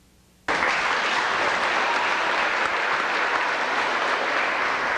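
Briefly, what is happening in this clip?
Audience applauding steadily.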